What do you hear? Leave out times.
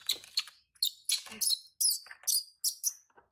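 Baby monkey giving short, shrill squeaks over and over while being bathed, a sign of distress at the wash.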